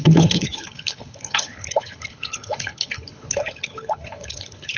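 Bath water dripping and splashing onto a concrete floor as a Labrador puppy is doused and rubbed down: irregular drips and small splashes, with one louder thump just after the start.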